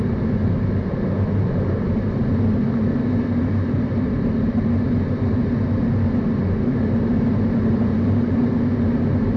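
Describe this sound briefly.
Steady drone of the tow plane's piston engine pulling the glider on aerotow, with air rushing over the canopy, heard from inside the glider's cockpit.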